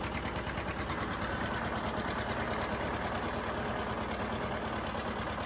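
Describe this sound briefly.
John Deere 730 two-cylinder diesel tractor engine running steadily under load, pulling a disk harrow, heard from the operator's seat.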